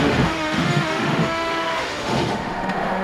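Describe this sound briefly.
A car engine at high revs.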